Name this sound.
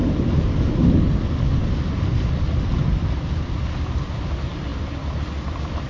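thunderstorm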